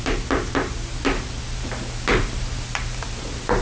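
Chalk writing on a chalkboard: about ten sharp, irregular taps and short strokes as an algebraic expression is written out.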